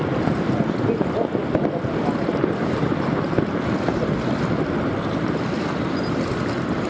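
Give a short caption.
Rockfall down a cliff across a lake: a steady rumbling rush of tumbling rock and debris with many small crackles, mixed with wind buffeting the microphone.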